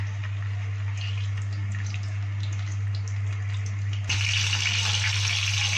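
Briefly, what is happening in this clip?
Boiled duck frying in a pan of ghee and oil.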